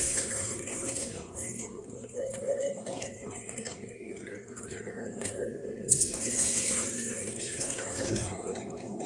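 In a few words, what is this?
water pouring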